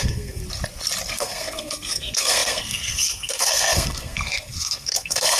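Metal spatula scraping and clinking against a steel wok as crabs are stirred and roasted, the shells clattering in the pan. The knocks and scrapes come irregularly throughout.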